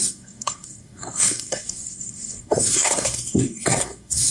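Soft rustling of fabric and plastic being handled, with a few small clicks and knocks scattered through.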